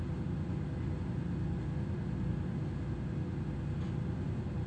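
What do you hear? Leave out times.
Steady low rumble of a moored tanker's running machinery, with a faint, even hum of several fixed tones above it and no change throughout.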